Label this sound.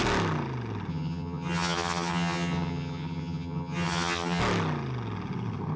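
car engine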